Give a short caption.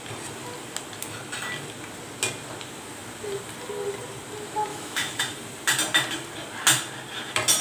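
Gram-flour-coated peanuts deep-frying in hot oil with a steady sizzle, while a wire mesh skimmer stirs them and knocks and scrapes against the pan.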